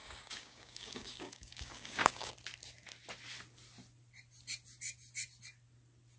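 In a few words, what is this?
air blower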